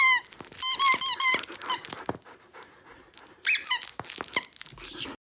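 Plush squeaky toy squeaking again and again as a Samoyed bites and tugs on it, in quick bursts of high squeaks with a lull in the middle; the sound cuts off suddenly near the end.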